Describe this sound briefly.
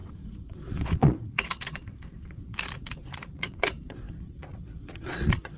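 Metal hand tools clicking and clinking as a socket, ratchet and extension are handled on intake manifold bolts: sharp single clicks.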